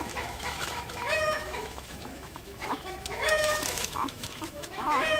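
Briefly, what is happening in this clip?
Newborn puppies whimpering and squeaking.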